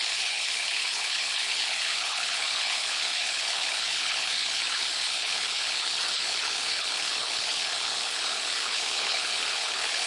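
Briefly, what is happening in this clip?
DeWalt 20V brushless 1/2-inch cordless impact wrench hammering without a break as it drives a 10-inch lag bolt into a wooden beam under heavy load.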